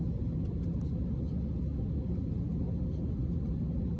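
Steady low rumble of a jet airliner's engines and rushing air, heard inside the passenger cabin in flight. The aircraft is an Airbus A320-family jet.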